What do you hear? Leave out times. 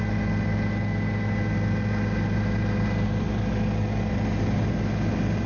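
Helicopter engine and rotor drone heard from inside the cabin: a steady, loud hum with several steady tones.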